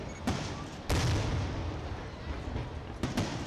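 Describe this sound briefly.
Aerial firework shells bursting overhead: a string of sharp booms at uneven intervals.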